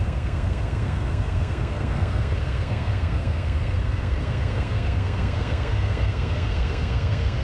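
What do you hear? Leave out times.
Boeing C-17A Globemaster III's four Pratt & Whitney F117 turbofans spooling up to takeoff power for the takeoff roll.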